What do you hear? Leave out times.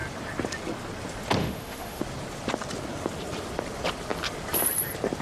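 Steady hissing outdoor background noise with scattered clicks and knocks.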